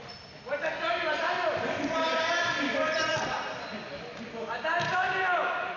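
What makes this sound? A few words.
voices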